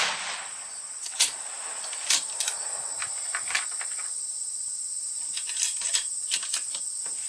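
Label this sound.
rifle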